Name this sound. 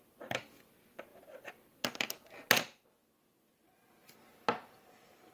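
plastic bottle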